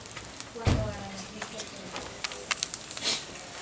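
Quesadillas cooking on a smoking comal over a fire: faint, scattered crackles and small pops. A brief voice sounds about a second in.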